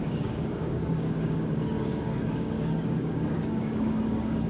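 Steady low hum of a grocery store's refrigerated freezer cases, over the general noise of the store.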